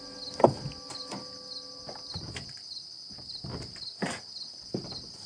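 Crickets chirping at night: a faint, steady high-pitched trill pulsing about twice a second, with a few soft clicks, the clearest just under half a second in and again about three and a half seconds in.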